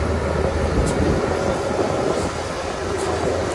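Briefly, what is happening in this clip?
Caterpillar bulldozer's diesel engine running steadily under load as it drags a whale carcass up the beach on a cable.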